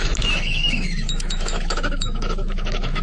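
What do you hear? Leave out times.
A hooked Oscar cichlid being reeled in on a spinning reel, with the reel winding and clicking.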